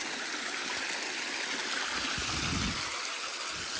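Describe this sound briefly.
A shallow river running low.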